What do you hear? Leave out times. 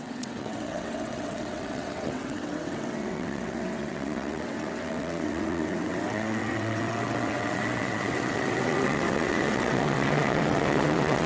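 A 25 hp Evinrude two-stroke outboard motor driving a small aluminum boat.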